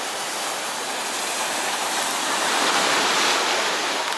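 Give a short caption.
Small sea waves washing on the shore in a steady hiss.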